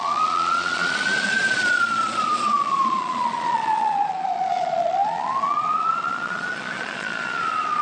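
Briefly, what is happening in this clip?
Fire truck sirens wailing as the trucks pass: each cycle rises quickly.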